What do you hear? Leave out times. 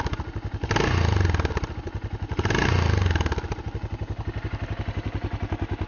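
Yamaha SRX600 single-cylinder four-stroke engine idling and revved in about six short blips.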